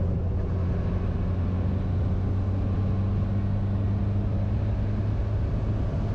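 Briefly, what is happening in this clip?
Yamaha inline-four motorcycle cruising at a steady speed, its engine hum mixed with heavy wind rushing over the camera microphone.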